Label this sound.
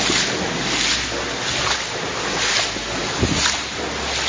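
footsteps in water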